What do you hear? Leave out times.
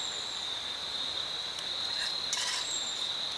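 Evening chorus of crickets: a continuous high-pitched trill.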